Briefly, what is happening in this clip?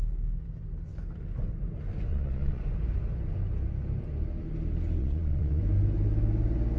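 Inside the cab of a 1997 Ford F-150 pickup under way at about 30 mph: steady engine and road noise. The engine note climbs.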